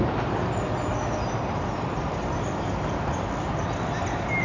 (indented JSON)
{
  "title": "Rummelsburg, Berlin, Germany - Cuckoo",
  "date": "2012-05-14 08:10:00",
  "description": "I was surprised to hear this in the city. Berlin's wildlife is very varied in some areas.",
  "latitude": "52.49",
  "longitude": "13.48",
  "altitude": "32",
  "timezone": "Europe/Berlin"
}